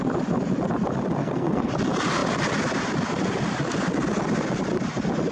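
Wind buffeting the microphone: a loud, steady rumbling hiss that turns sharper for a second or two about two and a half seconds in.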